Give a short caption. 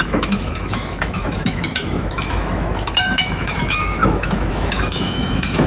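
Diners' spoons clinking against soup bowls and glassware: many short, light clinks, each with a brief ring, scattered irregularly throughout.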